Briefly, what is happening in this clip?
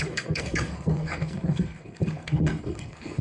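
Papillon dogs and puppies at play, making low growls and grunts.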